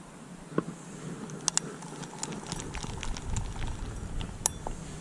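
Irregular light clicks and ticks of hands handling a fishing reel and rod close to the microphone, with wind buffeting the microphone and building toward the end.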